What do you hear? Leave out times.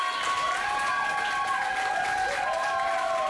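Audience applauding in a small room.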